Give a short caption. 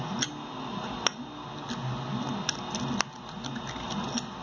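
Irregular sharp clicks and taps of a screwdriver and hard plastic parts being handled and fitted together, over a steady hiss and hum.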